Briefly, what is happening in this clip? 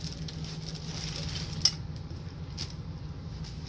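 Kitchen tongs working in a pot of soaked chiles: light clicks and knocks.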